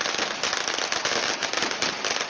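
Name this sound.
firecracker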